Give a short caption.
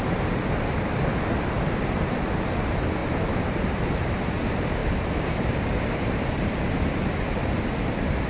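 Large river waterfall pouring heavy, muddy water into its plunge pool: a steady, unbroken rush of falling and churning water.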